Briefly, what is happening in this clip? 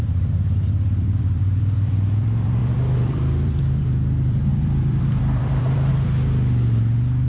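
A Honda Talon 1000R side-by-side's parallel-twin engine runs steadily under way.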